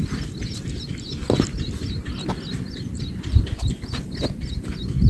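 Open-air ambience on the microphone: a low wind rumble with faint, rapid high chirps throughout. A sharp knock about one and a half seconds in, and a few heavier thumps near the end.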